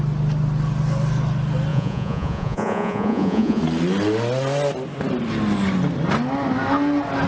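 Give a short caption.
A Ferrari Enzo's V12 engine running with a steady low drone.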